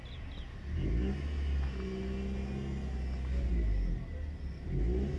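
A car engine revving up twice, about half a second in and again near the end, over a steady low rumble.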